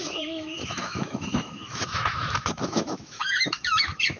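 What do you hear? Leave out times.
Caged pet birds chirping.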